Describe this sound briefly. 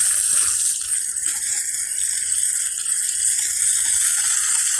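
Water streaming and splashing onto plants being watered: a steady hiss that changes in tone several times as the flow shifts.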